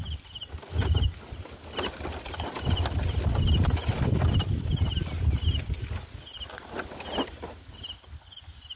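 Low rumbling and rustling around a zebra dove's nest, loudest in the middle, over a steady high chirping repeated about twice a second and a few short rising bird calls in the middle.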